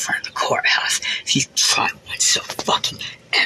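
Only speech: a woman talking in a low, whispery voice, the words indistinct.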